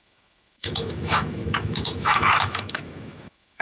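Typing on a computer keyboard: a faint, quick run of keystrokes starting about a second in and stopping about half a second before the end.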